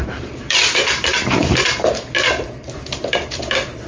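A five-month-old retriever puppy's claws clicking and scrabbling on a laminate floor as it scrambles about: a quick flurry of clicks about a second in, then scattered single clicks.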